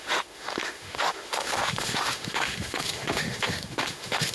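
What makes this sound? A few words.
footsteps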